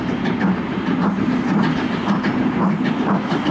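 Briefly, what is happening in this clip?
Steam-hauled freight trains passing close by: a 'Super D' 0-8-0 and an 8F 2-8-0 with long rakes of wagons, their wheels clicking over rail joints in a fast, steady rhythm over a continuous rumble.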